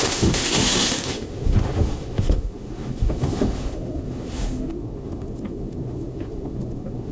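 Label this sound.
plastic bag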